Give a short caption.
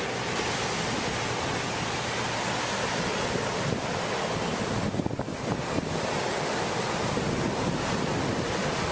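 Pacific Ocean surf washing steadily, with wind buffeting the microphone.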